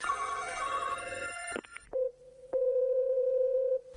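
A telephone bell rings for about a second and a half and stops. Then come two clicks with a brief tone between them, and a steady, loud telephone dial tone.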